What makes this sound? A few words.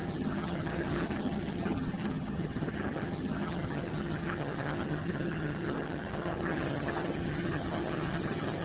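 helicopter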